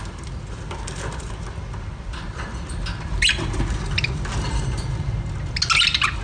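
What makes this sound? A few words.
duck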